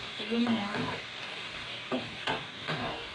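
Shrimp sizzling steadily as they stir-fry in a frying pan, with a spatula knocking and scraping against the pan three times in the second half, the middle knock the loudest.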